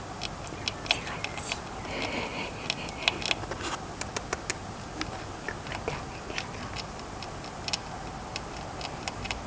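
Soft, irregular small clicks and scratchy ticks, a few a second, from a baby acacia rat moving about and nibbling at a fingertip close to the microphone.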